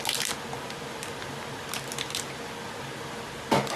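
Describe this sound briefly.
Blind-box packaging being opened by hand.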